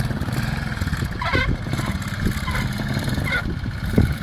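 Trials motorcycle engine running at low revs with small throttle blips as the bike is ridden slowly over rocks. A couple of short higher-pitched calls sound over it, about one and a half seconds in and again near the end.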